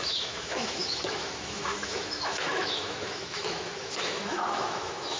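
Footsteps of several people going down stairs, irregular hard knocks, with faint voices murmuring.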